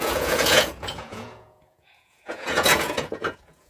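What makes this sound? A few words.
kitchenware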